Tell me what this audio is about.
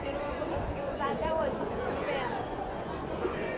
Soundscapes > Urban
People talking portuguese in a crowded mall.
Mall, people, shopping, talk, voices